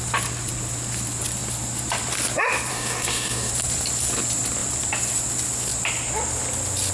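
A German Shorthaired Pointer puppy gives one short, high yelp about two seconds in, over a few faint scattered ticks and a steady low hum.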